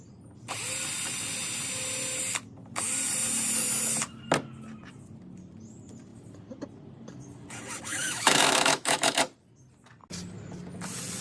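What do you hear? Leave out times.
Cordless drill-driver running in repeated short bursts, driving screws into wooden boards.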